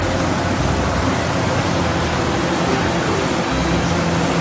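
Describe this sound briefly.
Caterpillar 6015B hydraulic mining excavator's diesel engine running steadily under load as it digs and swings.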